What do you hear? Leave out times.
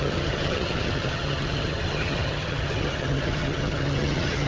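Motorcycle riding through city traffic: a steady low engine and road rumble.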